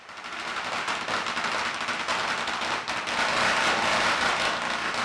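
A long string of firecrackers going off: a dense, rapid crackle of bangs that starts abruptly, builds over the first second and keeps on without a break.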